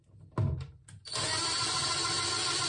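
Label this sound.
cordless drill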